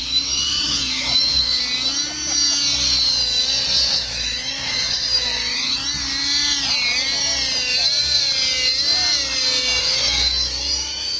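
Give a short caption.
Compass Knight RC helicopter flying aerobatic manoeuvres, its high-pitched motor and rotor whine rising and falling in pitch over and over as it is thrown about.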